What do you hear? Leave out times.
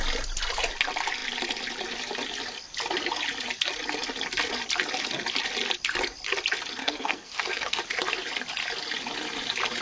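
Water being scooped and poured with a plastic dipper, splashing into plastic basins, with scattered sharp knocks of the containers.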